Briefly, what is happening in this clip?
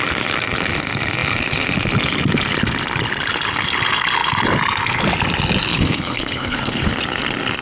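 Water trickling steadily in a small pond, with a few short low thumps scattered through.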